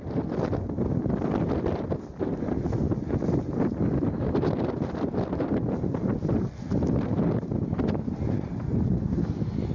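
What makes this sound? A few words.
wind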